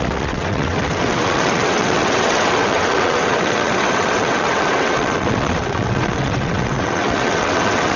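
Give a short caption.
Helicopter engine and rotor noise, heard from aboard, with wind on the microphone.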